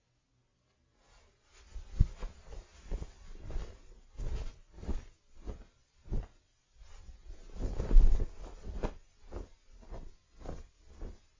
Blanket noises d7s(2)
Heavy Blanket getting Moved Around
Blanket, Heavy, Large